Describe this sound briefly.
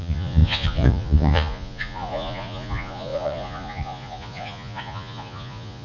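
Bath water splashing and sloshing.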